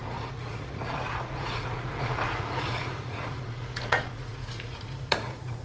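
A steel spoon stirring milk in a non-stick pan, with a few light clicks of the spoon against the pan, over a faint steady low hum.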